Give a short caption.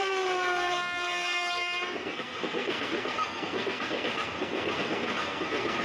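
An Indian Railways express train passes at high speed.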